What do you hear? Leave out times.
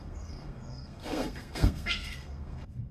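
Cats meowing: several short calls that bend in pitch.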